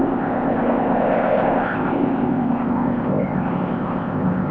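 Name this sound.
race car engines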